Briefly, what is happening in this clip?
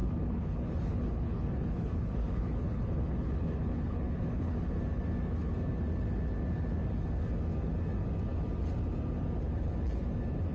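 Airbus A320-family jet airliner's engines heard from inside the cabin.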